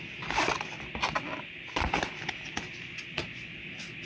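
Pokémon trading cards being flicked through and slid against each other by hand: irregular light clicks and soft scrapes of card stock.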